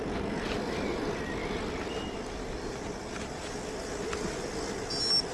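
Bicycle rolling along an asphalt road: a steady rush of wind over the handlebar-mounted camera's microphone, mixed with tyre hum.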